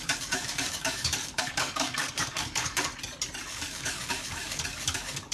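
Wire whisk beating eggs and water in a stainless steel mixing bowl, the wires clicking and scraping against the bowl about five strokes a second, with a brief pause near the end.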